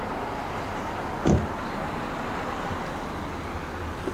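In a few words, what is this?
car door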